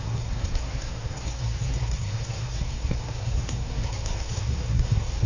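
Paper wrapping on a small box crinkling while a knife blade scratches and cuts through it: a scatter of short, crisp clicks and scratches over a low steady hum.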